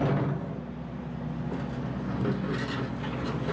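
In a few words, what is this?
excavator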